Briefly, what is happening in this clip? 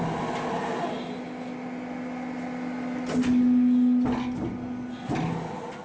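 Warcom Maxima 30-6 hydraulic guillotine shear running: a steady hum from its hydraulic power unit.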